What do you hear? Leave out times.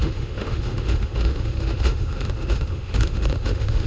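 Riding a bicycle along a gravel forest path: wind rumbles on the microphone while the tyres crackle over the gravel and the bike rattles.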